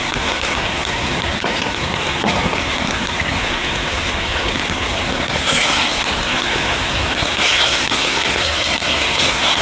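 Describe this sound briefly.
Beef, fried potatoes, onion and tomatoes sizzling steadily in a sach, a wide metal pan over a campfire, with occasional sharp clicks of the slotted ladle stirring against the pan.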